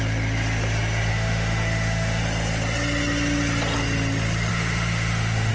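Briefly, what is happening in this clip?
Volvo EC55B PRO mini excavator's diesel engine idling steadily.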